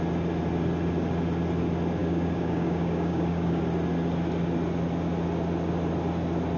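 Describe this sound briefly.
Cabin drone of a DHC-8-Q400 in flight, from a window seat beside the propeller: its Pratt & Whitney PW150A turboprops and six-blade propellers give a steady low hum with a constant tone, over steady rushing air noise.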